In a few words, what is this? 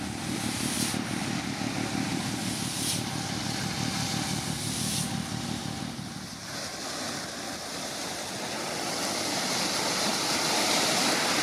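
engine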